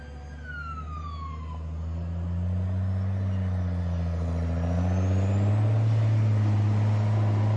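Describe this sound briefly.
Fire truck sirens.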